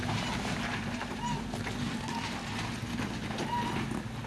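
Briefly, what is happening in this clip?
Off-road pickup truck crawling over large rocks at low speed: the engine running low and steady under many scattered knocks and clicks of tyres and rocks, with a couple of short high squeaks.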